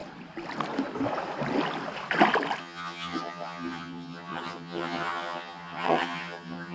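Water splashing and lapping around a kayak, irregular, with a few louder splashes about two and a half seconds in and again near the end.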